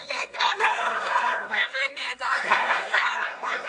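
Several women's voices at once: excited shouting, talking over one another and laughing, high-pitched and overlapping.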